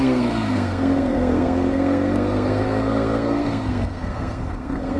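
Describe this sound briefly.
Sinnis Terrain motorcycle engine accelerating through the gears.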